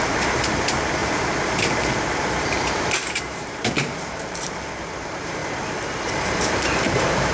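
Steady background rumble with a few sharp clicks and taps, most of them in the middle, while upholstery fabric is handled and fastened onto a sofa base.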